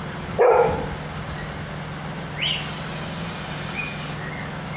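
A Great Pyrenees barks once, loudly, about half a second in. A few faint high chirps follow over a steady low background hum.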